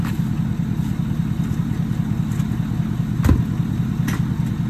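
A lifted pickup truck's engine running with a steady, pulsing low rumble, with a few light clicks over it.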